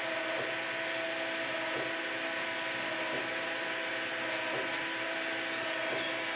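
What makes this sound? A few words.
CNC machine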